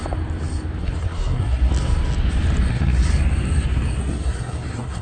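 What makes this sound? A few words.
wind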